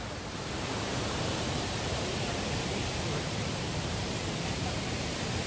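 Bou Sra waterfall in heavy, muddy flood, the water pouring over the falls and churning below as a steady, dense rush of noise.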